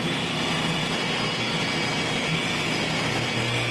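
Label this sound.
table saw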